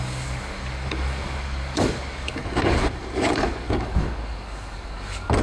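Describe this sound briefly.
A series of sharp clunks and knocks as a car roof box is unlatched.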